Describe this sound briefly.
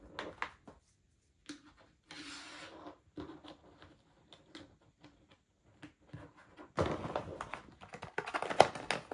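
Plastic packaging of a diamond-painting toolkit being handled and opened by hand.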